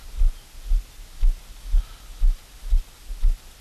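Dull low thumps at an even pace of about two a second: footfalls jolting a body-worn camera as its wearer walks.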